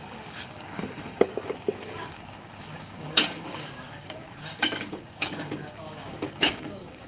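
Metal spatula clinking and scraping against a stainless-steel pan while stirring boiling instant noodles, a series of sharp clinks mostly in the second half. Under it runs a steady hiss from the boiling pan.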